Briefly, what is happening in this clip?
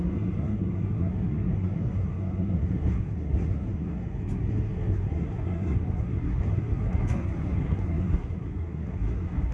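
Cabin noise inside an Airbus A320 rolling on the ground after landing: a loud, steady low rumble from the wheels and airframe, with the engines' hum holding a few faint tones that drift slightly in pitch.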